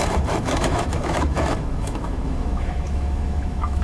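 Rapid clattering and knocking of a plastic canister being shifted and tilted on the floor under a draining transmission, a quick run of sharp knocks lasting about a second and a half, then one more click near the end.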